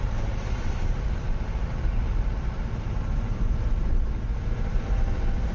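Car engine and road rumble heard from inside a moving car: a steady, deep, even drone with no distinct events.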